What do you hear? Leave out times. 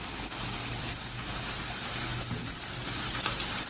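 Coated chicken strips deep-frying in hot oil in a frying pan: a sizzle full of small crackles that grows louder as more strips are dropped in.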